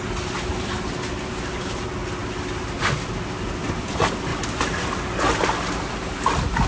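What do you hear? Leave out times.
Water splashing and sloshing in a plastic tub as a husky moves about in it, with several sharp splashes or knocks scattered through, over a steady hum.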